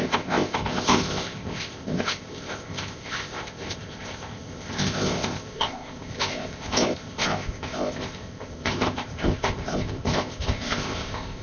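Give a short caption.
A spatula stirring and mashing thick cauliflower fufu dough in a stainless steel saucepan, with irregular scraping and soft knocks against the pot.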